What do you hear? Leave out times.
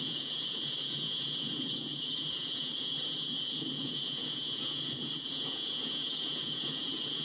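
Empty coal train cars rolling past, a steady rumble of wheels on rail with a constant high hiss above it.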